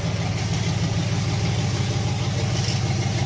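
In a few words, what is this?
truck engine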